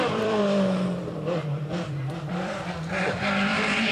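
Rally car engine slowing, its pitch falling and wavering over the first three seconds, then revving up steadily and getting louder as it accelerates.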